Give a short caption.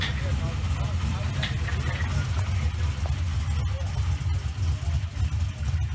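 A drag race car's engine idling with a deep, steady rumble as the car rolls up slowly.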